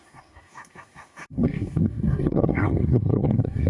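A dog whimpering and yipping briefly, over loud low rumbling from wind on the microphone that starts suddenly about one and a half seconds in.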